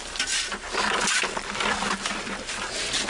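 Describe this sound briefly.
Shovels digging into gravelly soil and dumping dirt into plastic five-gallon buckets: irregular scrapes and sharp knocks of the blades, with loose dirt pouring into the buckets.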